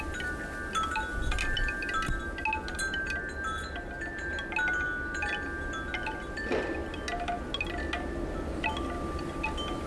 Rue Jean Jaurès, Saint-Nazaire, France - Chimes in a small garden
The wind and the chimes in a small garden in the city. ZoomH4 recording
France métropolitaine, France